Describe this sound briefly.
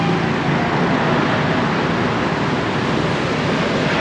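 Steady road-traffic noise from a busy street.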